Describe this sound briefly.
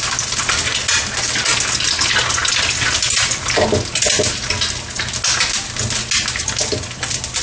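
Three eggs frying in hot oil in a nonstick frying pan: a sizzle that starts as they go in and carries on steadily, with frequent sharp crackles and pops.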